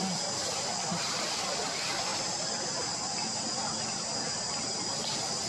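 Steady, high-pitched chorus of forest insects.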